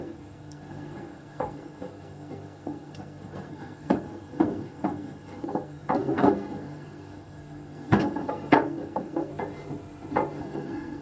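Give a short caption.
Irregular wooden knocks and clatters as a wooden frame-saw part is moved and turned over a gas stove burner, bumping against the metal pan support, over a steady low hum.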